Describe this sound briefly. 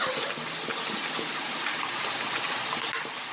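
Drops of gram-flour boondi batter falling through a perforated ladle into hot oil and sizzling steadily as they fry.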